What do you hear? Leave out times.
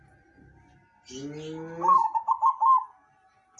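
Caged zebra dove (perkutut) cooing.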